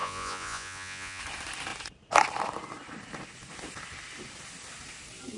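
Orange carbonated soft drink poured into a plastic cup, the stream splashing and the drink fizzing as the foam rises. There is a brief break about one and a half seconds in, then a loud splash-and-fizz that slowly dies down, and the sound stops abruptly near the end.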